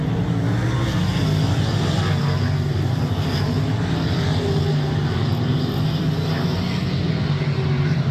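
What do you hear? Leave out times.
Several winged sprint car engines running at racing speed at once, loud and steady.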